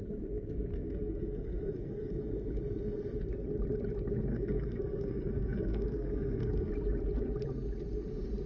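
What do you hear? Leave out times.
Underwater sound picked up by a camera in its housing on a scuba dive: a steady low rumble with a constant hum, plus faint crackling and occasional brief hiss.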